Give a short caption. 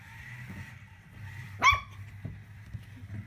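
Cocker spaniel puppy barking.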